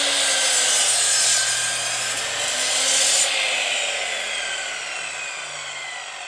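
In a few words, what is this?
miter saw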